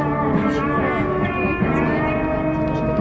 Taranto, Province of Taranto, Italy - Conversation on leaving and be elsewhere
Pink Floyd played back by a posh cafe' by the sea.
27 June 2012